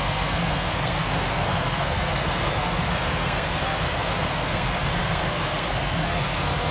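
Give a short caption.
Shallow river running over and around rocks: a steady rushing of water.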